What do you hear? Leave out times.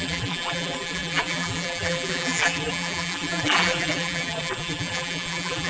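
Steady background hum of factory machinery, broken by four sharp knocks and clacks as hard parts of a towel rack and cardboard cores are handled.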